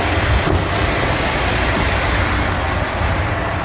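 Semi truck's diesel engine idling steadily, a low rumble under a broad hiss, with a single knock about three-quarters of a second in.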